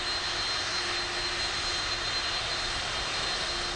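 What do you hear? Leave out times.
Lockheed C-5M Super Galaxy's four General Electric F138 turbofan engines running on the ground. It is a steady, loud jet whine with high whistling tones over a dense rush.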